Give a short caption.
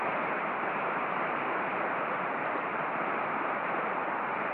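Audience applauding, a steady even clatter of many hands clapping.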